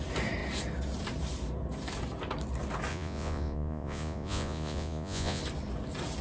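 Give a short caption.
Paper sheets rustling and being shuffled as they are handled and set aside, with small scattered rustles and taps over a steady low hum.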